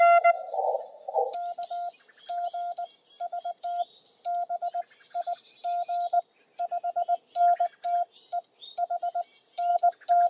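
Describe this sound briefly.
Morse code (CW) beeps from a Yaesu FTDX10 transceiver.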